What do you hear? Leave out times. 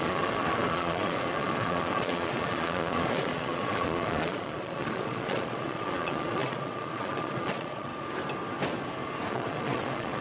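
Gallus T180S screen-printing label press running.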